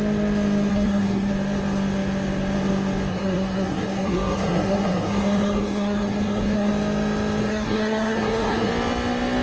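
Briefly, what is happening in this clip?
Kawasaki Ninja ZX-10R inline-four engine pulling at speed on track, heard from on the bike.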